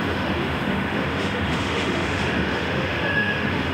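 Steady outdoor city background noise: an even hiss and rumble with no distinct events.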